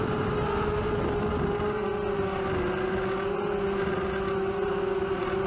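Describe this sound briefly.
Hexacopter's six DYS1803 brushless motors and propellers buzzing steadily in flight, the pitch drifting slightly up and down, heard close from the camera on board with a rush of air noise.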